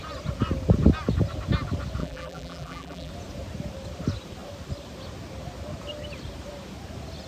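Waterfowl honking on the lake: a quick run of calls at first, then a steady series of lower honks about twice a second, over a low rumble that is loudest about a second in.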